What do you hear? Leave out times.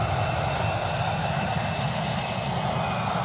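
Twin-engine jet airliner taking off.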